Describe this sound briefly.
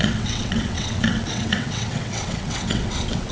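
Mother cat in labour purring steadily.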